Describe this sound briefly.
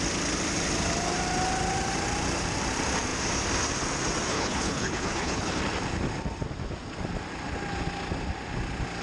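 Racing kart's engine running at race speed under heavy wind buffeting on an onboard microphone, its revs rising and falling through the corners.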